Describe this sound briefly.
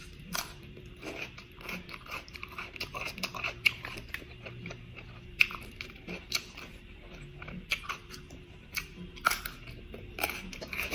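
A person chewing crunchy food close to the microphone: irregular crisp crunches and mouth clicks throughout.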